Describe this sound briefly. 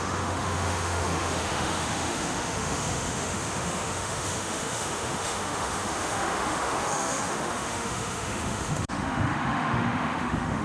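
Steady city road traffic.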